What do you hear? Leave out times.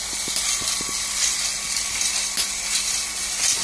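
LEGO Winter Holiday Train running on its Power Functions train motor round plastic track: a steady hiss and faint hum of the motor and wheels, with irregular sharp clicks.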